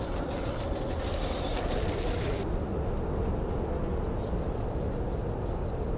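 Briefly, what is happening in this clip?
Axial SCX10 III rock crawler's Hobbywing AXE540 brushless motor and gear drivetrain whining as it crawls slowly over dirt, with a steady low rumble underneath.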